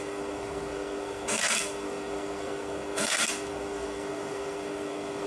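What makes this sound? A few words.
electric stapler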